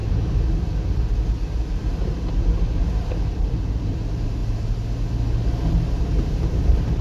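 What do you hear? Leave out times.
Steady low rumble of a moving car heard from inside the cabin: engine and tyre noise on a wet road.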